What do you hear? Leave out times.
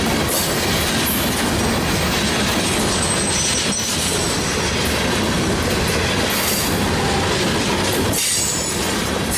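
Bessemer and Lake Erie steel ore hopper cars rolling steadily past at close range: a continuous loud rumble and clatter of wheels on the rails.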